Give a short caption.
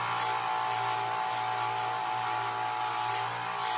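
Belt grinder running with a steady motor hum while a metal knife guard is ground on a 40-grit zirconia belt.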